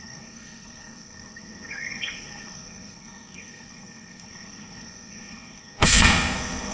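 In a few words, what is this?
gunshot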